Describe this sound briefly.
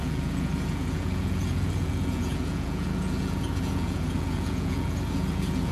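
Cub Cadet 2084 garden tractor's engine running steadily under mowing load, driving a 60-inch Haban mower deck, heard from the driver's seat.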